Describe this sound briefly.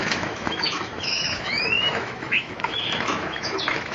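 Many caged finches and canaries chirping over one another, with short call notes sliding in pitch, along with wings fluttering and birds rustling in their cages.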